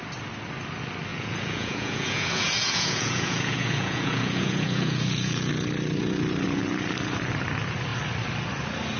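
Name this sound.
motor vehicle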